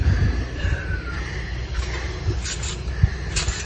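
A trampoline mat giving several dull, low thuds as someone bounces on it to build height for a flip.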